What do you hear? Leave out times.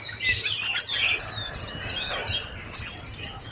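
Several small songbirds chirping and twittering together: a dense, overlapping chorus of quick high notes that comes in bursts with short lulls.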